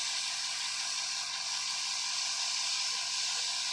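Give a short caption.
Compressed-air paint spray gun hissing steadily as it sprays red paint onto a boat hull.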